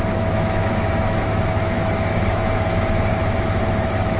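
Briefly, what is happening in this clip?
Low, steady background hum and hiss, with a faint steady high tone running through it.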